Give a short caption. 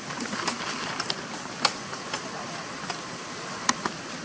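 A long-tailed macaque handles and bites a small drink carton, making a few sharp crinkles and clicks over a steady outdoor hiss.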